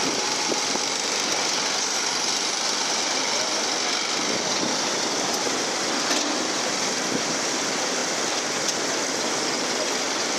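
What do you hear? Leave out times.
Tractor diesel engine running steadily while it drives and works a front-loader cotton grabber.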